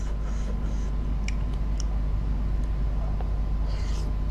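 Eating sounds: a few faint clicks and rustles as fingers pick up rice noodles, then a short, hissy slurp as the noodles are sucked into the mouth near the end, over a steady low hum.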